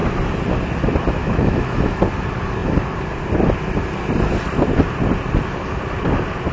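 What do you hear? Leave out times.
Motorbike ride heard from on the bike: the bike's engine running steadily under road and traffic noise, a continuous low rumble with no break.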